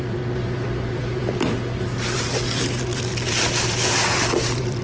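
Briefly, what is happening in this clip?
Plastic food containers being handled and packed into an insulated lunch bag: a series of sharp clicks and knocks.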